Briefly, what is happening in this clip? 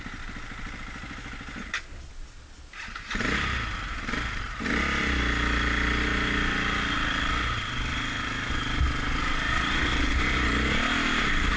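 KTM enduro motorcycle engine being ridden up a steep, rocky track, its revs rising and falling with the throttle, over the clatter of tyres on loose stones.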